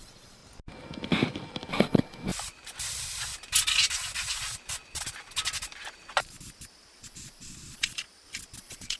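A few knocks of handling, then a gravity-feed paint spray gun hissing as it sprays base coat. The hiss is steady for about two seconds, from about two and a half seconds in, then comes in short spurts.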